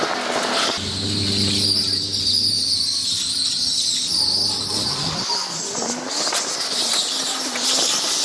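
Electric go-kart at speed on an indoor track, its tyres squealing through the turns in a high, wavering screech. A low motor hum runs underneath for the first half and rises in pitch as it fades out.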